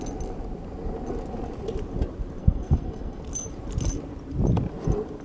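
Zero FX electric enduro motorcycle ridden over a bumpy dirt track: a steady rumble from the tyres and suspension with a faint motor whine, several sharp knocks over bumps, and light metallic jingling.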